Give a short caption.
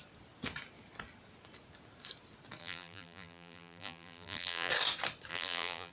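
Paper and foil rustling: a sticker packet being handled and torn open and the stickers inside shuffled. Short scattered rustles.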